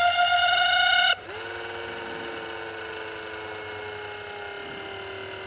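Small 9-volt DC hobby motor whining as it spins a CD pinwheel, run from an Arduino push button. A louder whine for about a second and a half, then a sudden drop to a quieter, steady whine.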